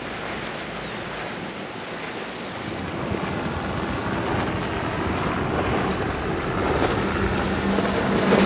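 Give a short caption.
Pershing 70 motor yacht running at speed through choppy water: mostly waves, spray and wind.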